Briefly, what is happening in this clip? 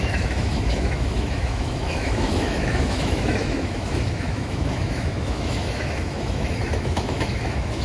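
Long CSX freight train of double-stack intermodal well cars and autorack cars rolling steadily past close by: a continuous rumble of the cars with the clickety-clack of wheels passing over rail joints.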